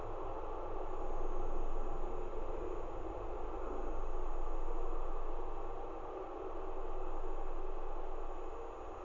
Antalgė, Lithuania, sculpture Travelling Pot Making Machine
Open air sculpture park in Antalge village. There is a large exposition of metal sculptures and instaliations. Now you can visit and listen art. Multichannel recording using geophone, contact mics, elecytomagnetic antenna Ether.
Utenos rajono savivaldybė, Utenos apskritis, Lietuva, 24 July, 16:30